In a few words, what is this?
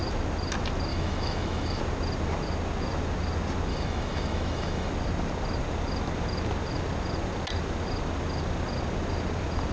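cricket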